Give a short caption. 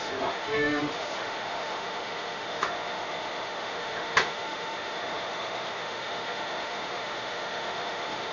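Vertical milling machine running at 660 RPM off a phase converter.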